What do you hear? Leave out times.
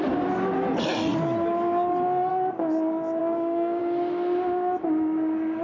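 Porsche 997 GT3 rally car's 3.6-litre flat-six running at high revs, its pitch climbing steadily in each gear and dropping at quick sequential-gearbox upshifts.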